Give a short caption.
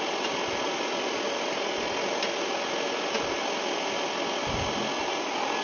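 Vacuum cleaner running steadily as its hose and brush attachment suck soot out of an oil boiler, with a few faint knocks of the nozzle against the boiler.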